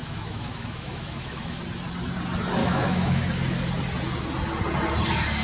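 A motor vehicle engine running nearby, a steady low hum that grows louder about two and a half seconds in.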